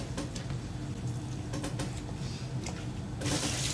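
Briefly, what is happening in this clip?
Garden hose spraying water onto a wet teak deck and painted bulwark.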